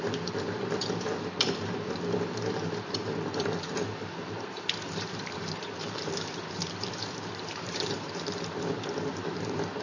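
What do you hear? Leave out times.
Hot water running from a tap into a utility sink, steady throughout, with small clicks and scrapes of a knife working meat off a boiled skull.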